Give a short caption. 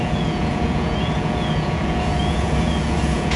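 Diesel engine of a fire truck running steadily at the fire scene.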